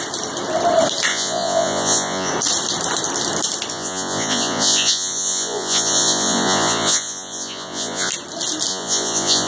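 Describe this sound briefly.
Water from a garden hose.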